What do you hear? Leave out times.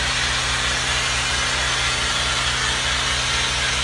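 Pressure washer spray hissing steadily over the low, even hum of the machine's engine.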